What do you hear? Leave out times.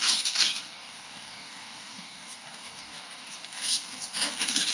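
Ferrets scrabbling and tumbling in a cardboard box: bursts of claws scratching and scraping on the cardboard, with a few sharp knocks, coming in fits and starts with short lulls between.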